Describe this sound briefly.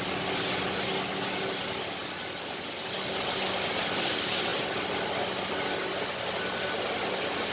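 Concrete-cutting saw equipment running steadily: a constant machine drone holding a few steady tones.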